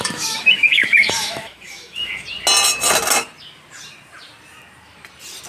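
A metal spoon clinking and scraping against a metal cooking pot and serving bowl, with scattered light clinks and one loud ringing clink about two and a half seconds in. Birds chirp faintly.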